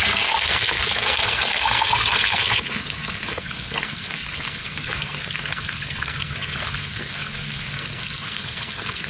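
A thin stream of water trickling and splattering down the face of a mossy boulder, a steady watery hiss. About two and a half seconds in it cuts off abruptly to a much quieter steady hiss.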